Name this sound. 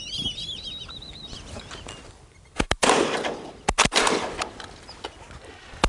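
shotgun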